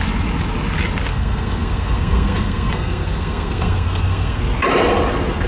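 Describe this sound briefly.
Wind buffeting the microphone with a steady low rumble.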